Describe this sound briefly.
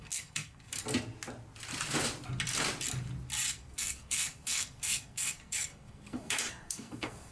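Quarter-inch socket ratchet clicking in quick runs of sharp metallic ticks as a bolt is worked loose on a washing machine motor.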